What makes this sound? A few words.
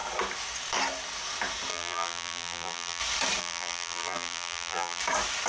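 stirring pot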